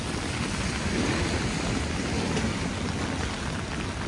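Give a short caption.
Heavy rain falling on an umbrella mixed with city traffic on wet streets: a steady hiss over a low rumble.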